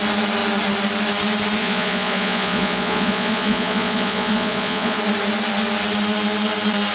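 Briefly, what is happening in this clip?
Motors and propellers of an ADX-4 coaxial multirotor running steadily in flight: a constant, even-pitched buzzing hum with a high hiss above it, picked up close by the camera on the aircraft.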